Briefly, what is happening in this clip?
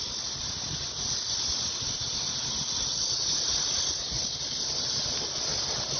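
Wind buffeting a phone microphone outdoors, a steady low rumble, under a steady high hiss.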